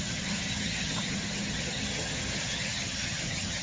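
Steady outdoor background hiss with a low, steady hum that stops about two seconds in.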